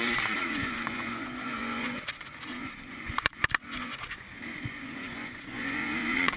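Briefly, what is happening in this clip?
Enduro motorcycle engine heard from the bike itself, revving up and dropping back over and over as the rider accelerates, shifts and backs off along a dirt trail. Occasional sharp knocks come through over the engine.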